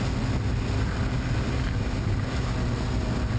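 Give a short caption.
Outboard motor running steadily at cruising speed, with wind buffeting the microphone and water rushing past the hull.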